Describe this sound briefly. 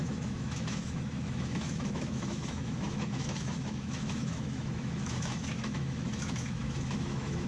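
Underfloor running gear of a diesel railcar at speed: steel wheels rolling on the rails with irregular clicks and knocks over the track, over the steady drone of the underfloor diesel engine.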